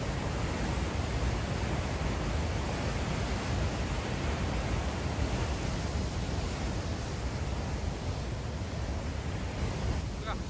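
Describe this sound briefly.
Huka Falls: the Waikato River pouring through its narrow rock chute, a loud, steady rushing of white water.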